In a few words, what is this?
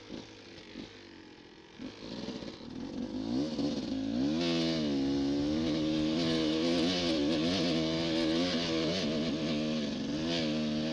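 motorcycle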